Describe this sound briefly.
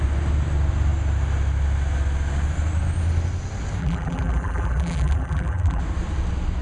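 Fire trucks responding: heavy diesel engine rumble close by under wailing sirens.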